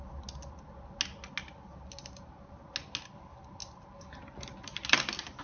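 Plastic pens clicking and tapping as they are spun and handled in the fingers: scattered light clicks, with a louder cluster of clatter about four and a half seconds in. A faint steady low hum sits underneath.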